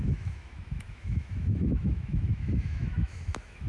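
Wind buffeting a phone microphone in uneven low gusts, with a faint click about a second in and another a little past three seconds.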